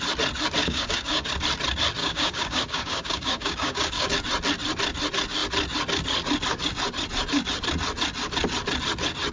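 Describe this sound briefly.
Wooden-framed bucksaw with a 21-inch Bahco dry-wood blade cutting through a thick branch of a fallen tree in fast, steady back-and-forth strokes.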